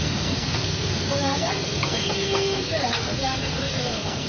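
Kabab meat sizzling as it cooks, a steady frying hiss.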